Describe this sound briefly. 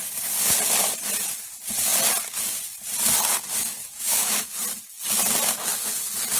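A rubber boot stomping on dried mustard plants in a plastic bin, the brittle stems and seed pods crunching and crackling with each tread as the seed is threshed out.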